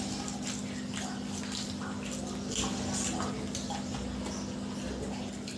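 Close-up eating sounds of people chewing fried egg devils (breaded egg croquettes), with scattered short wet clicks and crunches, a louder one about two and a half seconds in, over a steady low hum.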